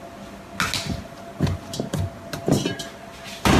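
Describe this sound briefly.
Knocks and thuds of kitchen utensils on a countertop: a stainless mixing bowl and a plastic dough scraper being set down and moved beside a mound of dough, with lighter taps between.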